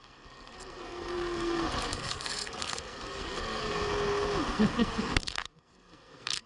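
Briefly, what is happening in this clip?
Toy train running on its track: the small electric motor whirring and the wheels rattling along the rails.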